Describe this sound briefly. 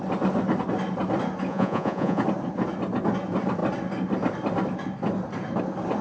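Roller coaster train being pulled up a chain lift hill: the lift chain and anti-rollback dogs clatter in a fast, steady clicking, with a steady hum underneath.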